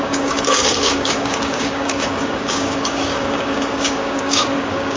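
Wax paper and tape being peeled and crinkled off a metal engine block by hand, a few scattered rustles and light clicks over a steady faint hum.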